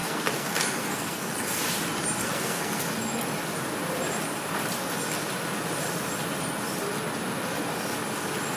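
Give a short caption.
Steady rushing background noise of a factory assembly hall.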